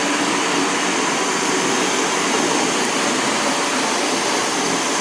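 Ecovacs Deebot T8+ robot vacuum running on high suction as it cleans carpet tiles: a steady, even whir and hiss.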